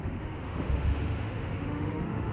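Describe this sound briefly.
Street traffic.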